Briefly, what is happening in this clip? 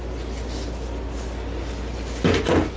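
A plastic heart-shaped bath-bomb mold knocking and scraping against a stainless steel mixing bowl as powdery bath-bomb mixture is scooped into it, in scattered short clinks and scrapes.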